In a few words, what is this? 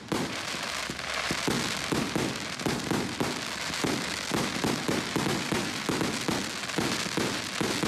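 firework cake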